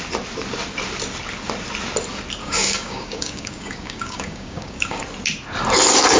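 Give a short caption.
Wet slurping as forkfuls of noodles in spicy soup are sucked into the mouth.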